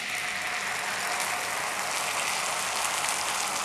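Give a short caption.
Tomato puree sizzling as it is poured into hot oil with sautéing onions and garlic in a frying pan.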